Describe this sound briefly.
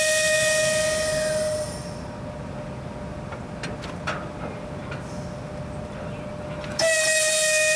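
Compressed air blown out of train brake hoses at the coupling between an electric locomotive and a coach.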